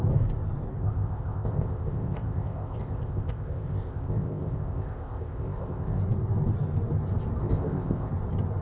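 Steady low road and engine rumble of a car at highway speed, heard from inside the cabin, with a few faint ticks.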